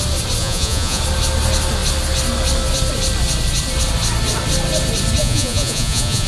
黎孝公園, Da’an Dist., Taipei City - Morning in the park
Group of elderly people doing aerobics, Falun Gong, Bird calls, Cicadas cry